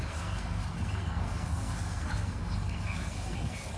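A horse's hoofbeats on grass turf, under a steady low rumble, with a few faint high chirps near the end.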